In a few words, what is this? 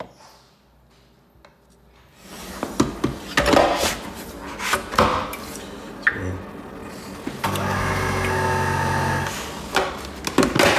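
kitchen utensils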